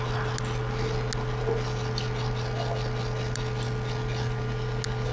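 Four sharp computer mouse clicks, spaced unevenly, over a steady low electrical hum.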